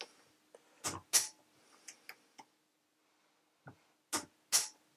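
Laser Tools 3/8-inch-drive insulated slipper torque wrench, set to 17.5 Nm, clicking as it slips at its set torque on a torque tester. Two pairs of sharp clicks, one about a second in and one near the end.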